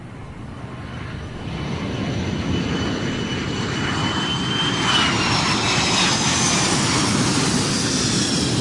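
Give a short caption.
An airplane flying past, growing steadily louder from near silence.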